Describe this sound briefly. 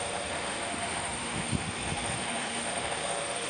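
HK450 electric RC helicopter in flight: the steady whine of its motor and spinning rotors, holding a nearly constant pitch.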